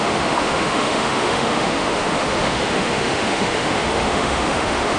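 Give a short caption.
Shallow mountain stream flowing, a steady rush of water.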